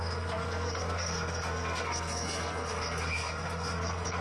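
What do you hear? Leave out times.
Komatsu bulldozer's diesel engine running steadily, with continual clicking and clanking from the crawler tracks.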